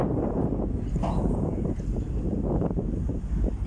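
Wind buffeting the phone's microphone on a ferry's open deck: a steady, gusty low rumble with no clear tone.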